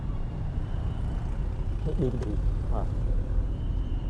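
Steady low rumble of running motor vehicles, with a brief faint voice about two seconds in.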